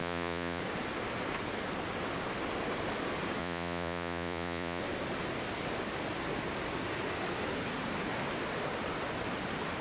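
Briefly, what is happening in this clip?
Creek water running over sandstone ledges and small cascades: a steady, even rush.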